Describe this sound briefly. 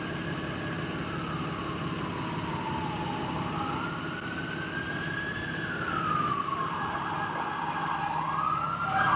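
Emergency vehicle siren wailing, slowly rising and falling in pitch.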